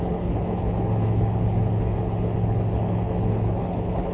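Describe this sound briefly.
Rotax 912 Xtra four-cylinder boxer engine and propeller running at full takeoff power: a loud, steady drone through the takeoff roll and climb-out.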